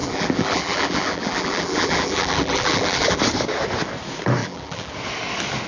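Cloth rubbing over a leather shoe in quick repeated strokes, working in shoe grease, with a single knock about four and a half seconds in.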